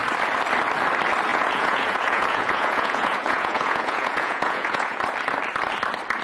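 Audience applauding, many people clapping at once; the applause tapers off near the end.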